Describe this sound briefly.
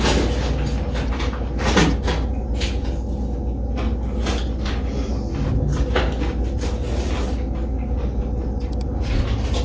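Eating noises: a fork and spoon clicking lightly and irregularly against a ceramic bowl, with chewing and a few longer slurps of noodles.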